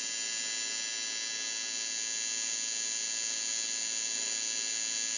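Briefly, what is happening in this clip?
AC TIG welding arc on aluminum, set to 120 Hz and about 80 amps on a foot pedal, buzzing steadily with a high hiss as a bead is run.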